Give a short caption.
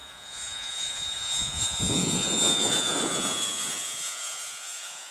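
Twin 80mm electric ducted fans of a Freewing A-10 model jet on a low fly-by.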